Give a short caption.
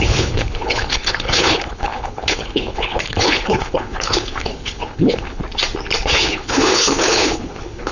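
Close-miked eating of sticky braised pork: wet smacking, sucking and chewing as the meat is bitten and gnawed, in a steady run of short, sharp mouth clicks and squelches.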